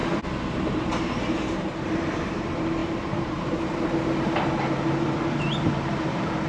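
Steady hum of a car idling and creeping forward at low speed, heard from inside the cabin, with a constant droning tone over a noise bed.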